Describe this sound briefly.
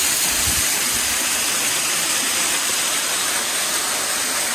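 Small mountain waterfall cascading over rock.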